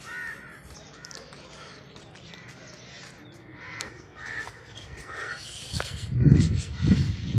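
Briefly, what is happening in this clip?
Crows cawing over and over, many short harsh calls throughout.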